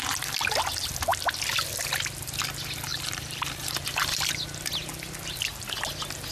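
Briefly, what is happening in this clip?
Hands splashing and sloshing in shallow muddy water.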